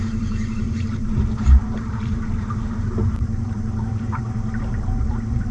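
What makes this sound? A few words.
boat motor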